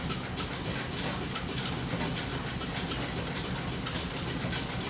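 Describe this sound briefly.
Overhead line shaft and flat leather belts of a steam-powered machine shop running steadily: a continuous dense mechanical clatter over a low hum.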